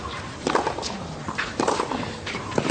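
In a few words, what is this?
tennis racket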